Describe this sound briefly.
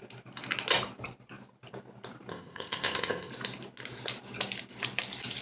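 Crinkling and tearing of a soft-chew candy wrapper being peeled off by hand: a run of irregular crackles and rustles, in bursts with short pauses.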